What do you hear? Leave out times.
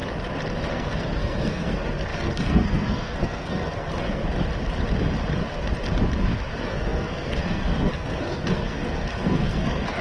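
Wind noise buffeting the microphone of a GoPro on a moving bicycle, a steady low rush as the bike rolls along a paved trail.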